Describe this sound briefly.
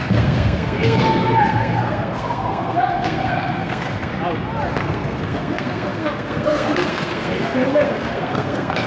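Ice hockey game ambience: background chatter and calls from spectators.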